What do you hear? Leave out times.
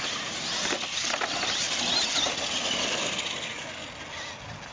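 Electric motors of radio-controlled monster trucks whining, rising and falling in pitch as the trucks accelerate and brake, over tyre noise on concrete, with several sharp knocks as they hit and land off the wooden ramps.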